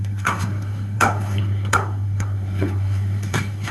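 Thick Bondo body filler being chipped off a steel car tail panel: about six sharp clicks and cracks at irregular intervals, over a steady low hum.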